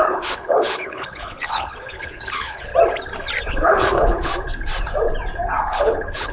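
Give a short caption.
Garden birds calling at a feeder: a crested barbet's long, even trill runs through most of the clip under many short, quick chirps of small seed-eating birds. A dog barks several times in the background.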